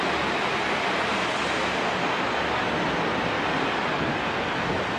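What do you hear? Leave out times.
Steady, loud rushing noise of a bus in motion, heard from on board.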